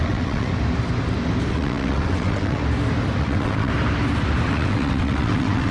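A motor vehicle engine running with a steady low hum, with a hiss that grows from about four seconds in.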